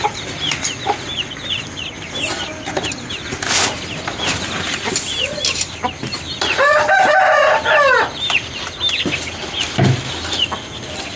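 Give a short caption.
Chickens clucking and peeping, with many short high chirps throughout.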